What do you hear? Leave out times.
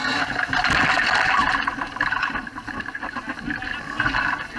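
Water rushing and splashing along the hull of a Wayfarer sailing dinghy under way, with wind noise.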